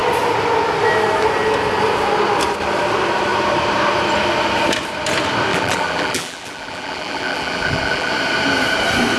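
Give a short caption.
Subway train running in the station.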